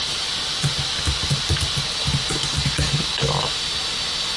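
Computer keyboard typing: a quick, irregular run of keystrokes that starts about a second in and stops near the end.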